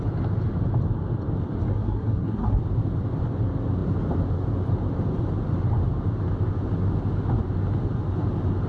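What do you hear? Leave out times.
Steady road noise inside a car's cabin at motorway speed: a low, even rumble of tyres and engine with wind noise, unchanging throughout.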